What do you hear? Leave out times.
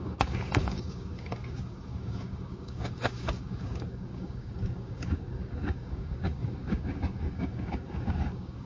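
Knife blade trimming the overhanging edge of a newly fitted black sole around a Birkenstock sandal's cork footbed: a run of small, irregular crackles and clicks as the blade cuts, over a steady low hum.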